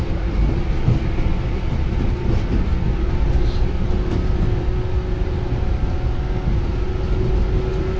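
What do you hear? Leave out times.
Onboard running sound of a 113 series electric train: a steady rumble of wheels on rail with a traction-motor hum that climbs slowly in pitch.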